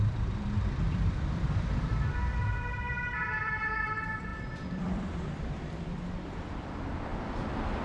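Emergency-vehicle siren, its pitch switching back and forth, heard for about three seconds from about two seconds in, over the steady rumble of street traffic.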